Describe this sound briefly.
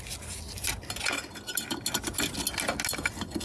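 Irregular light clicks and small rattles of parts being handled while fog lamp bulbs are fitted into a car's fog lamp.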